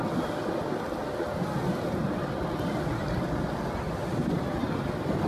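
Wind buffeting the microphone: a steady, rumbling rush over the background of a crowded swimming pool.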